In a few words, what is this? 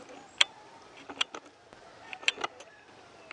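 bird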